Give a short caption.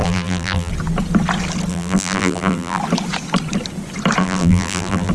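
Kayak paddle strokes from a double-bladed paddle: the blades dip and pull through the water in a regular rhythm, with splashes and drips from the raised blade.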